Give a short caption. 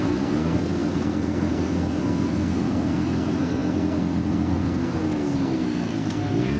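Motorcycles with their silencers removed, revved hard again and again.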